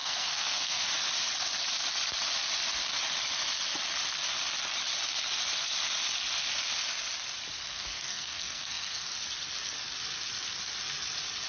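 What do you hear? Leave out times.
Steaks sizzling in a hot black steel pan, a steady hiss with a few sharp clicks of a utensil against the pan.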